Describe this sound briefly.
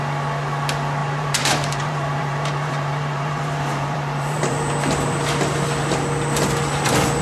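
Automatic cookie depositing machine running: a steady hum.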